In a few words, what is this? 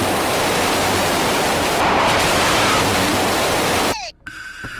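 rocket launch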